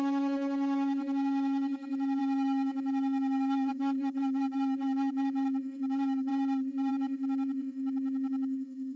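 Flute holding one long, low, steady note. The upper tones waver from about three and a half seconds in, and the note tapers away near the end.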